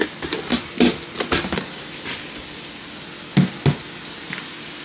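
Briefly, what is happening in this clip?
Plastic Tupperware-style storage container being handled and flipped over on a countertop: a run of light knocks and taps.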